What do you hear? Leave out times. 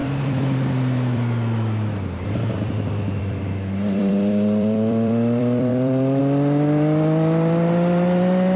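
Triumph Trident 660's inline three-cylinder engine under way.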